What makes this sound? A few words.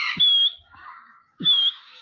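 parrot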